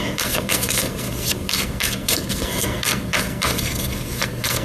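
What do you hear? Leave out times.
A deck of tarot cards shuffled by hand: a run of light, irregular card clicks and flicks.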